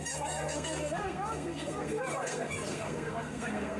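Crowd of shoppers talking over one another, many voices at once. Short high squeaks come through about a third of a second in and again around two and a half seconds in.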